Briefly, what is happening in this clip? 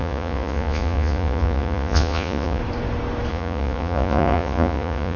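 Scattered light clicks and knocks as metal bolts and washers are handled and pushed by hand into the holes of a foosball table's wooden side apron and end panel, over a steady low hum.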